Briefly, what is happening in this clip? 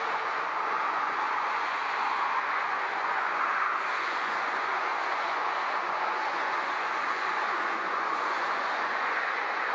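Steady roar of an Airbus A380's four jet engines at taxi power, with faint humming tones, blended with the rush of motorway traffic.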